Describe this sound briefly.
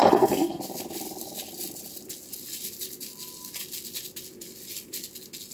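Plates clinking and knocking on a stone countertop, about half a dozen times with short ringing.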